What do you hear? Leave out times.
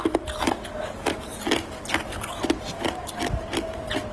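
Teeth biting and chewing a disc of frozen crushed ice.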